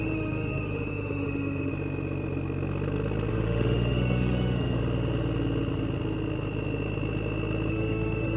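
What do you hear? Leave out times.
Miniature DIY tractor's motor running steadily as it pulls the seeder through sand.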